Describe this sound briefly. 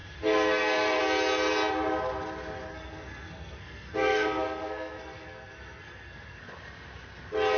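Multi-chime air horn of a CSX GE AC44 diesel locomotive pulling away, sounding the grade-crossing signal: long, long, short, long, with the last blast the longest. The locomotive's diesel engine runs low and steady under the horn.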